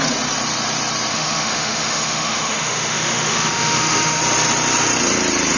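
The 18 hp WEIMA petrol engine of a DS-120BD18 branch chopper running steadily at working speed. Its pitch shifts about four and a half seconds in.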